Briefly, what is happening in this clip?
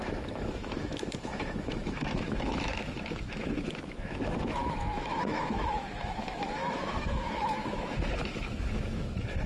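Electric mountain bike ridden over a rough trail: constant rattling and clicking of the bike and tyres over rocks and roots, with low rumbles.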